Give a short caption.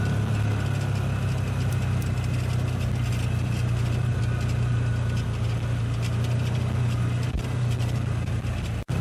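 A vehicle's engine running steadily at low speed while it drives along, a constant low drone.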